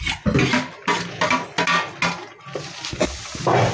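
Metal slotted spoon stirring chicken in yogurt masala in a kadai, scraping against the pan in quick strokes, about three a second, with a stroke again near the end. The mixture sizzles.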